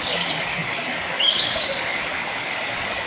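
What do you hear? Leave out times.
Songbirds singing in short, high chirps and trills over the faint, steady wash of a river.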